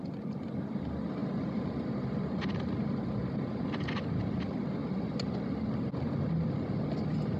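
Car engine and road noise heard from inside the cabin while driving: a steady low hum, with a few light clicks in the middle.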